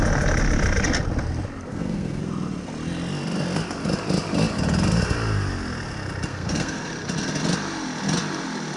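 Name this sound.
dirt bike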